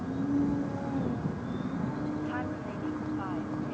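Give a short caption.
Electric motor and propeller of a radio-control Edge 540T aerobatic plane in flight, a steady drone whose pitch shifts up and down several times as the motor speed changes, over a steady rush of wind noise.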